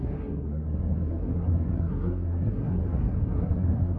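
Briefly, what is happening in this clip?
TVS Ntorq 125 scooter's single-cylinder engine running steadily while riding.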